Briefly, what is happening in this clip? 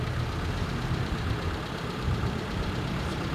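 Road traffic: a car drives past close by.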